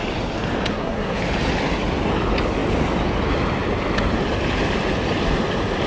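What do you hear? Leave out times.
Steady wind noise buffeting the microphone.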